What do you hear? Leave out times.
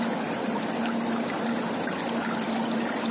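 Small river running over a shallow riffle and around a snag and stones, the water babbling and splashing steadily. A low hum sits underneath.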